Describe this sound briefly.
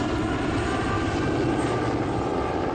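Super Puma twin-turbine helicopter flying close by.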